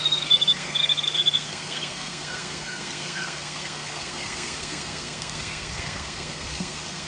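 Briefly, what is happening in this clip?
Small songbirds singing.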